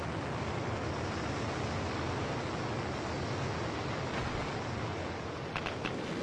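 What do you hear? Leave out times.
Rocket thrusters of a sky crane descent stage firing in a steady rushing noise.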